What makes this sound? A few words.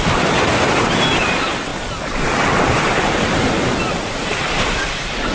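ocean waves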